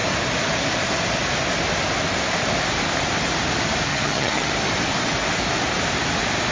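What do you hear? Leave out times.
Water pouring down a man-made tiered rock waterfall and splashing into the pool below: a steady, even rush.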